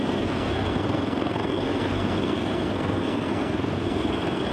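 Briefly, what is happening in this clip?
CH-53 heavy-lift helicopter running, with the turbine engines' high steady whine over the rotor noise. The sound changes abruptly several times.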